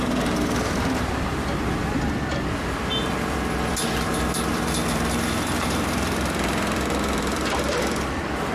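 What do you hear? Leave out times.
Diesel engine of a Doosan Solar130W-V wheeled excavator running as it loads sand into a dump truck.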